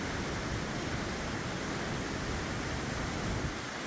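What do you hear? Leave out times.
Loud, steady rush of muddy canal water churning and spilling through a small headworks on an irrigation canal off the Indus River.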